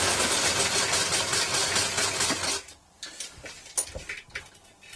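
A 1956 Singer 201K sewing machine runs and stitches on its strap-on motor: a fast, even run of needle strokes over a steady motor hum. It stops about three seconds in, and a few light clicks and taps follow as the handwheel and cloth are handled. The owner calls the machine sluggish and clunking rather than smoothly purring, and puts it down to a worn original V-section belt and a lack of oil.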